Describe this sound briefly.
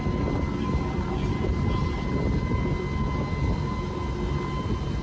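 Motor boat under way, its engine running steadily: a constant low rumble with a faint steady whine over it, mixed with rushing noise from wind and water.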